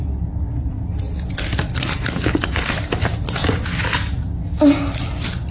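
Paper crinkling and crackling in a run of quick, sharp rustles as a folded paper packet is opened by hand, starting about a second in.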